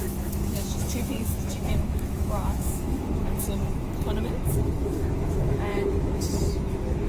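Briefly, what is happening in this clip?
Interior running noise of a passenger train carriage in motion: a steady low rumble with a constant hum. Scattered small clicks and rustles of a cardboard lunch box and its packets being handled sit on top.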